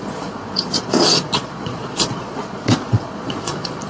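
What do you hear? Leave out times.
Close-up eating sounds: scattered small mouth and finger clicks as rice and curry are eaten by hand from plates.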